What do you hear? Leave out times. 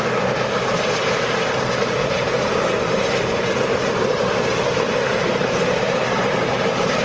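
Westland Sea King search-and-rescue helicopter hovering, its twin turbine engines and main rotor running steadily.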